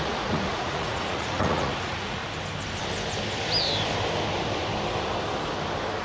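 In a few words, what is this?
ocean waves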